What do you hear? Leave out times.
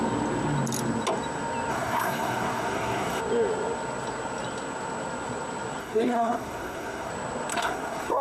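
Scattered sharp metallic clicks and clinks of a socket wrench being worked on a small Tecumseh engine, coming in irregular clusters.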